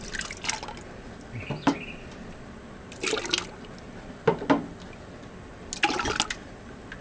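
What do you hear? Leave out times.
Tomato juice scooped with a metal coffee cup from a pan and poured into a cloth strainer bag over a stockpot: three short splashy pours, with a few sharp clinks of the cup against metal between them.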